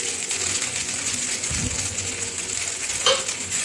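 Rice frying in a metal kadai with a steady sizzle. There is a dull bump about halfway through and a sharp metal click near the end, like a spatula knocking the pan.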